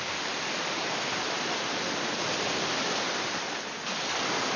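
Shallow surf washing in and out, with two louder rushes of whitewater, one about halfway through and one near the end.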